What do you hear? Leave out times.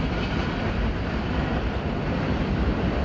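Freight train cars rolling past: a steady rumble and rattle of steel wheels on the rails.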